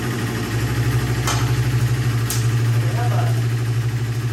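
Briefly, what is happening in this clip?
Suzuki Raider 150's single-cylinder four-stroke engine catching as soon as it is kick-started.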